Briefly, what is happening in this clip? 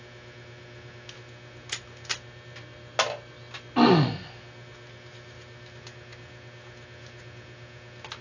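A sealed retail SSD package being opened by hand: scattered sharp clicks and packaging noises.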